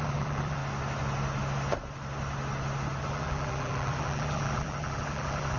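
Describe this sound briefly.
Caterpillar 3116 inline-six diesel in a 1997 GMC C7500 truck idling steadily.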